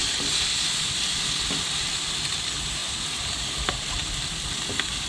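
Pink snapper frame, wings and fillets sizzling on a hot, oiled barbecue grill: a steady hiss, with a few faint ticks in the second half.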